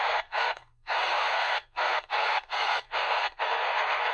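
Tecsun PL-380 portable radio's speaker hissing with medium-wave static as it is tuned step by step up the band, the sound muting briefly at each frequency step, about twice a second.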